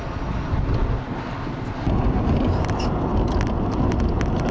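Taxicab on the move, heard from inside the cab: a steady road and engine rumble. A quick run of sharp clicks and ticks comes in over it in the second half.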